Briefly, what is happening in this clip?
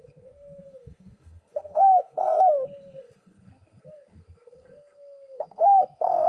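Spotted dove cooing.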